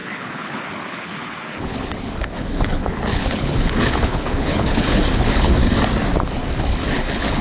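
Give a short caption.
Dog sled running over snow.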